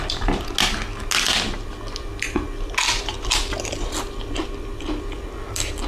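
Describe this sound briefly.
A man eating mutton curry and flatbread with his hands: irregular wet chewing, bites and lip smacks, over a faint steady hum.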